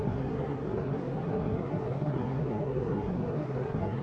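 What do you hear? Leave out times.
Kenworth W900L semi truck's diesel engine running steadily at highway speed, with tyre and wind noise.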